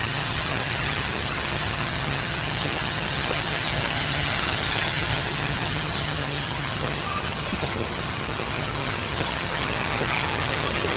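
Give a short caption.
Steady splash and rush of fountain water pouring into a garden pond.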